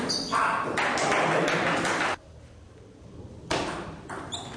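Table tennis ball being hit back and forth with paddles and bouncing on the table in a rally, sharp pings and taps in a hall. A loud stretch of noise fills the first two seconds, then it goes quiet for over a second before the hits start again.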